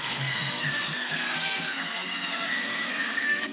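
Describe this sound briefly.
DEKO cordless electric screwdriver whining under load as it drives a long screw into a wooden stud.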